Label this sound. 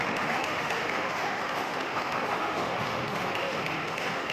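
applause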